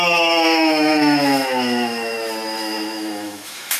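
A man imitating a motorbike engine with a closed-mouth hum, one long drone whose pitch slowly falls as if the bike is slowing down, dying away near the end. A brief sharp click follows it.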